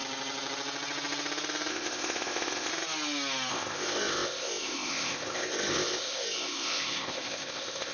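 Kawasaki Ninja RR 150's two-stroke single-cylinder engine running steadily, blipped twice by hand on the stand partway through, rising and falling in pitch before settling again. It is being tested during a workshop service and tune.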